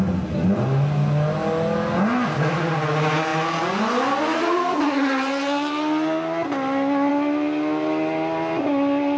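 Rally car engine held at raised revs on the start line, then launching and accelerating hard, its pitch climbing steeply and dropping twice near the end as it shifts up through the gears.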